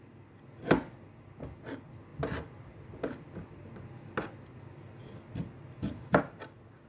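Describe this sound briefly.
Chef's knife cutting through beetroot and knocking on a cutting board.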